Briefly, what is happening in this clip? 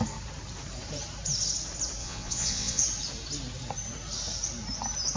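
Many short high-pitched animal chirps and squeaks.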